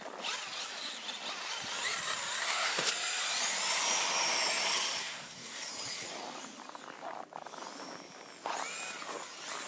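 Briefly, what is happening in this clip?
Electric RC monster truck's motor whining, rising and falling in pitch as the throttle is worked, while its wheels spin out on snow.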